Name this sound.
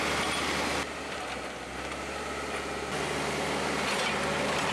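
loader engine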